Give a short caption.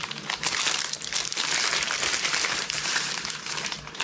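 Packaging crinkling and rustling without a break as it is handled and pulled open to unwrap a fishing rod.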